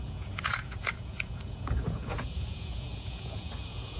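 A few short, sharp clicks and taps of handled pistol parts, a Glock 9mm slide and spare barrel, in the first two and a half seconds, then only steady low background noise.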